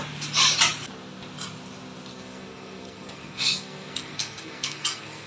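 Small clicks, ticks and rubbing as an LED strip light is pressed by hand into the groove of a WPC fluted wall panel, over a steady low hum.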